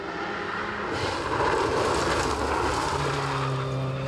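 Rally car driving past at speed on a gravel stage: engine and gravel noise grow louder from about a second in, peak around two seconds, then carry on as a steadier engine tone while it moves away.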